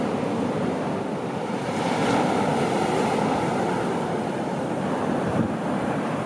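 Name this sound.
surf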